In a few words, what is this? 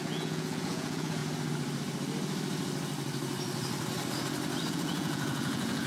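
engine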